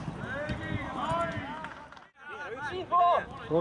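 Men's voices talking close to the microphone, with a brief dropout just past halfway where the recording cuts.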